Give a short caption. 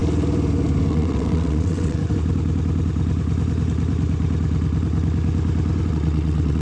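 Harley-Davidson V-Rod's liquid-cooled V-twin running loud through baffle-less TAB slash-cut mufflers.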